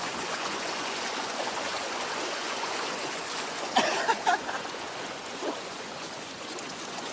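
Shallow river rapids rushing over rocks, a steady churning of white water around the microphone, with a man's voice briefly about three and a half seconds in.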